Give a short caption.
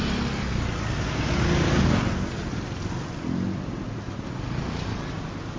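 Street traffic.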